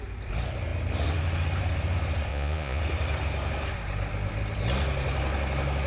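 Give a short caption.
Toyota 60 Series Landcruiser winch truck's engine revving under load as it crawls over rocks.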